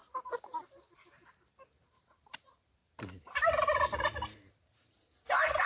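Male domestic turkey gobbling twice, about three seconds in and again near the end, each gobble lasting about a second. A few soft short calls come near the start.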